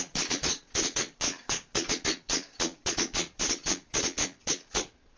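Metal taps on tap shoes striking a wooden floor in a fast, even run of clicks, about five or six a second, as a dancer performs tap pendulums: a brush forward and a brush back on one leg while the other leg does pickups. The tapping stops about five seconds in.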